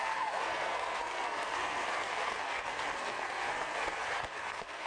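A hall audience applauding, a dense steady clapping that thins slightly near the end.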